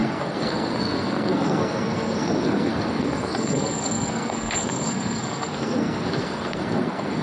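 Steady outdoor street ambience with a low traffic hum, a few faint clicks and some faint high-pitched tones in the middle.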